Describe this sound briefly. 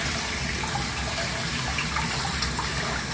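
Kitchen faucet running steadily, the stream splashing into a stainless-steel sink.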